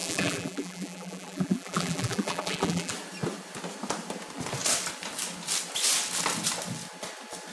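Light, irregular taps and rustles of a Himalayan kitten pawing at a green wire-frame toy trimmed with tinsel.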